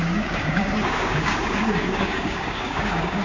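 Jeep Wrangler driving slowly through a shallow rocky stream: the tyres splash and churn the water while the engine runs at low revs, its note rising and falling with the throttle.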